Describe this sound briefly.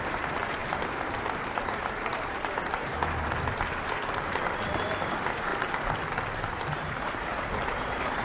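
A large concert audience applauding, a dense and steady clapping.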